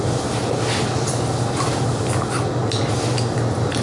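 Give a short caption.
Someone chewing a crunchy snack close to the microphone: scattered crisp clicks and crunches over a steady low hum.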